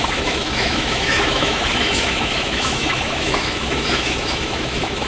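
Running water trickling and splashing steadily, an even rush with small splashes scattered through it.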